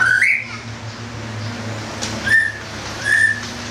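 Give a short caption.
Young white-rumped shama (murai batu) singing loudly in full voice.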